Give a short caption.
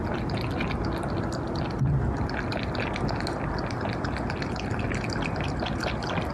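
A cat lapping water from the top of a glass fish vase: faint, quick wet clicks of the tongue at the water surface.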